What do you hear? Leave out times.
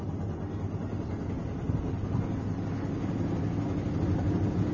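Videocon top-loading washing machine running with a steady motor hum, working again after wiring chewed by a rat was rejoined.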